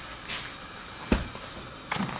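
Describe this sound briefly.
Scattered light knocks and taps of handling in a kitchen.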